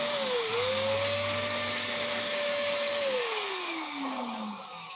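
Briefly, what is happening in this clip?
Electric balloon pump inflating a large latex balloon.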